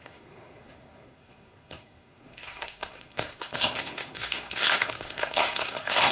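Foil wrapper of a Topps Opening Day baseball card pack being torn open and crinkled by hand. It starts about two seconds in as a dense crackle, loudest near the end.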